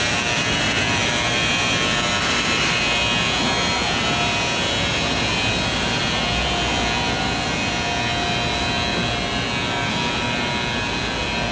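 Steady electrical hum and buzz with several high whining tones held at fixed pitch. It comes in just before the start and fades slowly toward the end.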